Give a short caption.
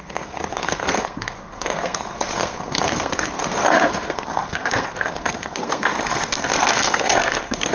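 Crisp fried chips being poured from a plastic snack bag into a plastic jar: the bag crinkles while the chips rustle, clatter against the jar and spill onto the table, in irregular bursts with a few short pauses.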